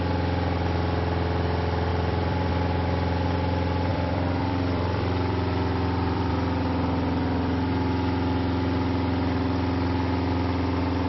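Freshly built Subaru EJ207 turbocharged flat-four, fitted with unequal-length headers, idling steadily on its first run after the build. It cuts off suddenly near the end.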